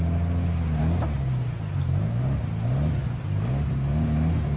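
Off-road tube-frame buggy's engine revving hard and unevenly, its pitch rising and falling several times, under load as the buggy climbs a steep bank out of a river.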